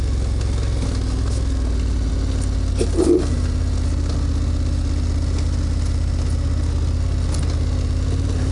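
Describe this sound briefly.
KTM 1290 Super Adventure's V-twin engine running steadily on a gravel track, under a constant low rumble.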